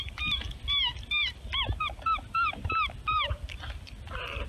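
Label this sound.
capuchin monkey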